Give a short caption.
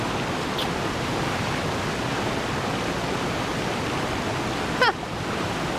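Shallow river rushing over boulders below a waterfall: a steady, even rush of water.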